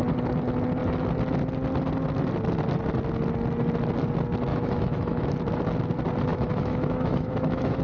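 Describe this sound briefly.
BMW S1000RR's inline-four engine accelerating hard.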